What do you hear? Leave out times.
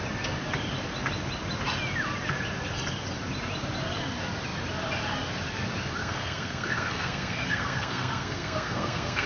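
Birds chirping and calling over a steady low rumble.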